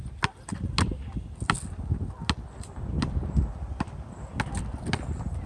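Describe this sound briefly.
Basketball bouncing on an asphalt court, with many sharp, irregular thuds as it is dribbled and shot.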